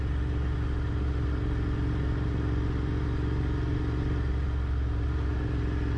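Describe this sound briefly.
Motorcycle engine running at a steady cruising speed, heard from the rider's seat with road and wind noise, the pitch holding level throughout.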